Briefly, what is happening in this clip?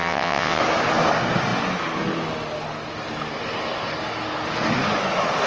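Waves breaking and washing up a sandy beach, with wind buffeting the microphone.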